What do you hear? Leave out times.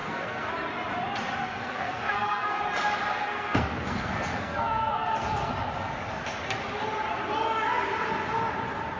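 Ice hockey game in play: voices of players and spectators calling out across the rink, with several sharp knocks of puck and sticks against the boards.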